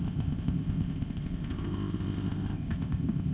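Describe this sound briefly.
Motorcycle engine running at low speed close by, its note rising and falling a little now and then.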